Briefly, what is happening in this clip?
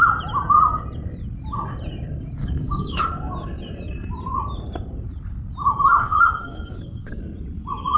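Male house sparrow chirping.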